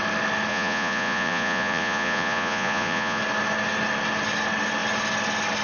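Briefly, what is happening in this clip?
John Deere 8100 tractor's six-cylinder diesel running under steady load, pulling a John Deere 946 MoCo discbine through standing hay.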